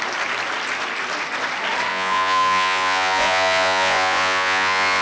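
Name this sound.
crowd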